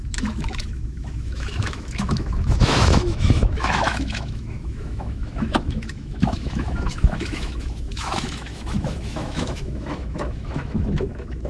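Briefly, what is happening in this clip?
Working sounds on a small boat while octopus traps are hauled: a steady low rumble with wind on the microphone, broken by scattered bursts of knocking and rubbing.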